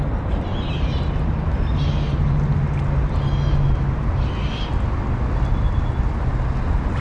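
Birds calling, about five short harsh calls spaced roughly a second apart, over a steady low background rumble.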